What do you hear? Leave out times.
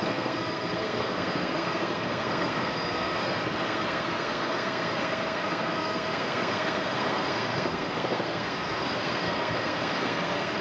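Helicopter in flight, heard from inside the cabin: an even, constant rush of engine and rotor noise with a few steady whining tones held over it.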